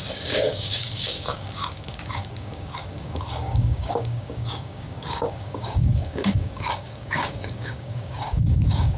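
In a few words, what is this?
sponge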